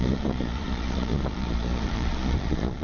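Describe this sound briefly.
Pakistan Railways GMCU-15 diesel-electric locomotive running slowly past at close range.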